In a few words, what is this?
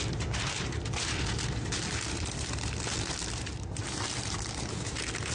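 aluminium foil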